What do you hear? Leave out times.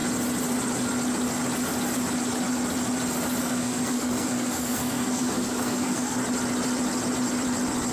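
Toilet paper rewinding line running, a steady mechanical noise.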